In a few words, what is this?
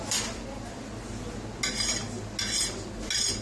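utensil on plate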